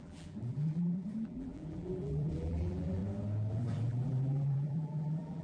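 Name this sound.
trolleybus motor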